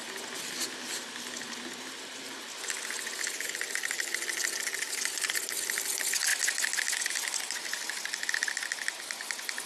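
Wooden stir stick scraping round the inside of a plastic mixing cup in rapid strokes while two-part epoxy resin is mixed. The stirring starts about two and a half seconds in.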